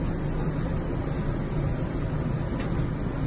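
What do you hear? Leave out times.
Steady rushing of water in a bathtub, with a low hum under it.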